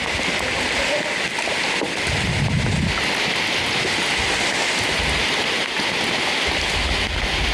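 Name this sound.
rain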